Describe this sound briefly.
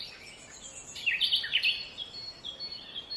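Birds chirping and trilling.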